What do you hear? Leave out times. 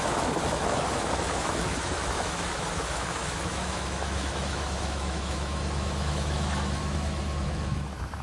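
A truck's tyre churning through a shallow creek crossing, water spraying and splashing against the wheel well.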